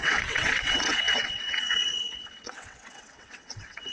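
KuKirin V1 Pro electric bike under way, with wind and tyre noise and a steady high whine, all dropping away about two seconds in. The bike then goes on more quietly with scattered light clicks and ticks.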